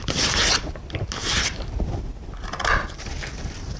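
A knife's blunt back edge drawn along the back of an aspidistra leaf to make it drape: a couple of short dry scrapes, then one sharp click near the end of the third second.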